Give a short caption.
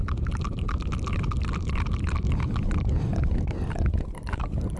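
Close-miked ASMR trigger sounds: a dense run of wet clicks over a steady low rumble of handling on the microphone.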